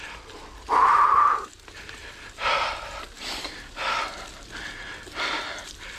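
A mountain biker breathing hard through his mouth while labouring up a steep climb: a loud gasp about half a second in, then a run of heavy breaths about one a second.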